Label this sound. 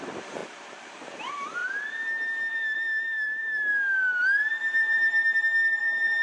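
siren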